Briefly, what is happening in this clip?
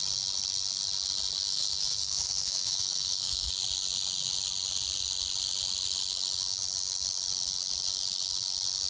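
Canebrake rattlesnake rattling its tail: a steady, high-pitched buzz that does not break. It is the warning of an agitated snake.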